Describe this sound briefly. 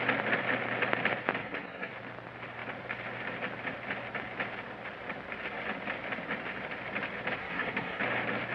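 Teletype machine printing: a fast, continuous clatter of typing strokes that swells and eases in bursts, over a faint steady low hum.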